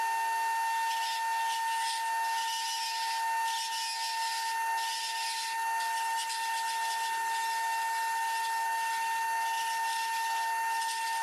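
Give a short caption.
Wood lathe running at speed with a steady high-pitched whine, over a rough hiss that swells and fades as the spinning wooden handle is worked.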